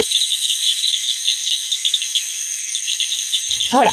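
Crickets chirping in a quick pulsing rhythm over a steady high insect buzz. A loud, low sound cuts off abruptly at the very start.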